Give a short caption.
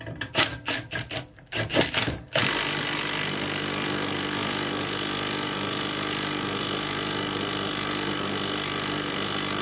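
Metal clicks and clanks as a bubble flaring tool is set up in a bench vise.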